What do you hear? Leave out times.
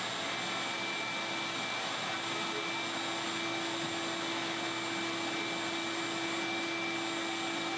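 Vacuum cleaner running steadily with one unchanging motor whine, its hose and nozzle worked over the steel floor of a pickup truck bed.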